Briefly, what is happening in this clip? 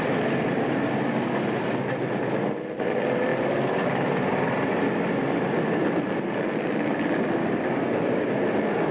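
Dirt track race car engines running, a steady loud drone whose pitches drift up and down, with two brief dips in level.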